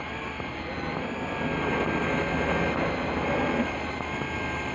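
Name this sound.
boat engine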